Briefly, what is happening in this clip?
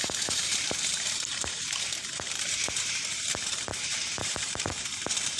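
Scattered sharp pops and crackles at irregular intervals over a steady hiss, from fireworks burning out.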